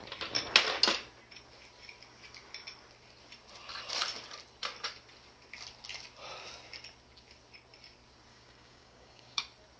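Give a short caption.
Plastic toy tools clicking and knocking against a plastic toy workbench as a child handles them.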